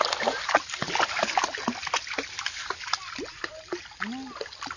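A dog wading through shallow stream water, its legs splashing and sloshing in quick, irregular strokes that thin out after about three seconds. A brief voice-like call is heard about four seconds in.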